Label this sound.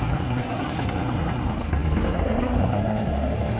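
tractor engine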